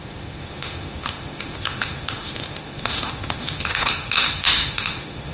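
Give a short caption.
Metal spatula scraping soft purple makeup out of a small plastic pot.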